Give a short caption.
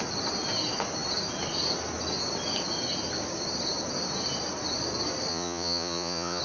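A steady, high-pitched chorus of insects chirping.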